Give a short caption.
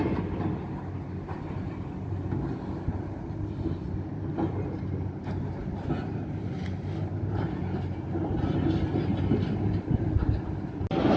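Heavy demolition machinery running steadily, with crunching and clanking of debris.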